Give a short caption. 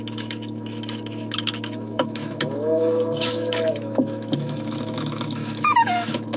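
Stick stirring white acrylic paint in a plastic yogurt container.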